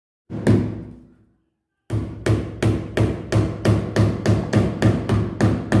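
A hammer nailing into the wooden ceiling framing overhead: a single knock about half a second in, then a steady run of about a dozen blows, roughly three a second, each ringing deep in the wood.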